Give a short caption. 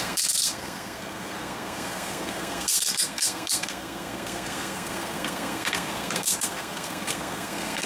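Clicks and clatter of tools and test gear being handled on a workbench.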